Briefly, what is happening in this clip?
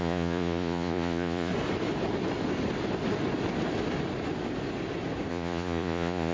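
Norfolk Southern coal train's hopper cars rolling steadily past, close by: the continuous loud noise of steel wheels running on the rails.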